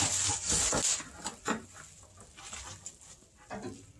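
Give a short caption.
Clear plastic packaging crinkling and rustling as camshafts are handled in their box, with several sharp clicks.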